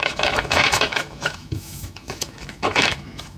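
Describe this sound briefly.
A tarot deck being shuffled and handled.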